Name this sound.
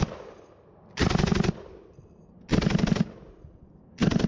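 machine gun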